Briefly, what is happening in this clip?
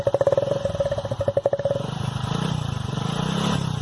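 Motorcycle engine running with its exhaust blowing into a plastic bottle hung just in front of the silencer outlet, which changes the exhaust note to sound almost like a KTM bike.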